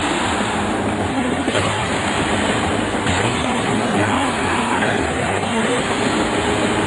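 Steady roar of a hockey arena crowd during game play, with a couple of faint knocks.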